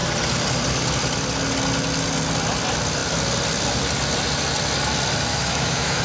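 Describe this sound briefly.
Farm tractor engines running steadily at low speed as a line of tractors and a pickup truck drives slowly past.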